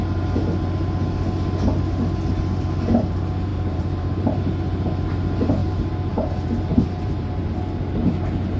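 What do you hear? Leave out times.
Diesel railcar running along snow-covered track, heard from just behind the driver's cab: a steady low engine drone with scattered light clicks from the wheels on the rails.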